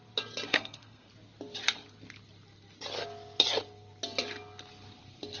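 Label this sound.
spatula in pot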